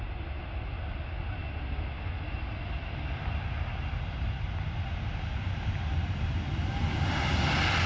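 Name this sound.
jet engine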